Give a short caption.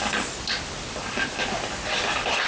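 A boy drinking from a plastic bottle and handling it: a run of short, sharp noises.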